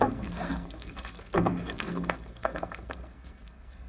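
Wooden spoon knocking and scraping against the inside of a stainless steel pot while stirring a thin meat curry, several knocks in the first three seconds; it dies away near the end.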